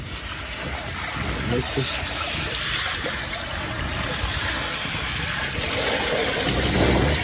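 Water from a garden hose running into a plastic tub already holding water, a steady rush that starts abruptly just after the beginning and stops near the end.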